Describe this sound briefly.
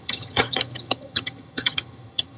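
Typing on a computer keyboard.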